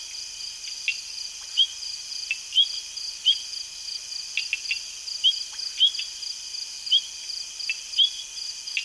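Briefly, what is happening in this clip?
Steady high-pitched chorus of night insects.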